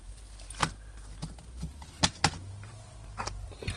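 Slime being stretched and squeezed by hand, giving a few sharp sticky clicks and pops, over a low handling rumble.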